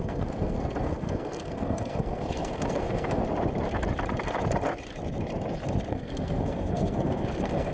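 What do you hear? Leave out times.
Mountain bike riding fast down a dirt forest trail: a steady loud rumble of knobby tyres on the ground mixed with wind buffeting the camera microphone, with occasional sharp knocks as the bike goes over roots and rocks.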